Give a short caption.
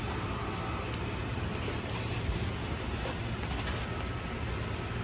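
Steady low rumble of outdoor background noise.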